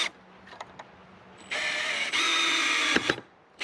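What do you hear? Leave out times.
Cordless drill driving screws in four bursts.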